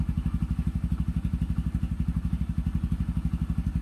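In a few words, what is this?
motorcycle engine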